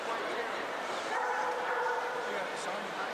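Dogs barking and yipping in a large show hall over a steady murmur of crowd chatter, with a few short, sharp yips standing out.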